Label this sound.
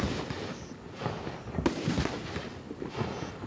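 firework cake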